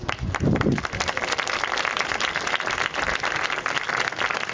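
A small audience applauding: dense clapping that builds about a second in and carries on.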